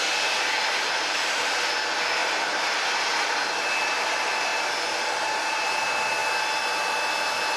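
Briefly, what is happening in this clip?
Steady whirring, hissing machine noise like a fan or blower.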